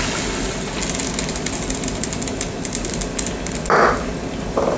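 Onion and garlic sautéing in butter in a nonstick frying pan, the sizzle dying down as milk goes in, then a quick crackle of fine pops for a couple of seconds. A single knock sounds about four seconds in.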